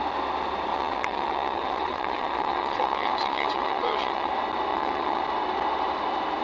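Inside the cab of a Land Rover Defender 90 Td5 on the move: its 2.5-litre five-cylinder turbodiesel running steadily at cruising speed, with constant engine and tyre noise.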